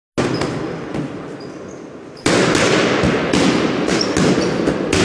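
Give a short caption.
Sharp bangs and cracks in a repeating loop. Each pass opens with a sudden loud bang.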